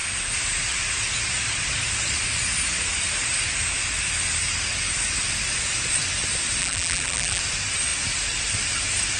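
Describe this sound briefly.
A huge flock of starlings in and over tall trees, thousands of birds chattering at once so that their calls blend into a steady, dense hiss. A low rumble runs underneath.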